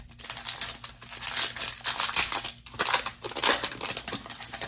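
Foil wrapper of a Panini Mosaic trading-card pack crinkling and tearing as it is ripped open by hand, in a run of crackly rips that are loudest about two and a half and three and a half seconds in.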